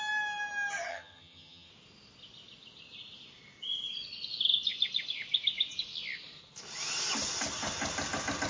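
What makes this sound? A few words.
engine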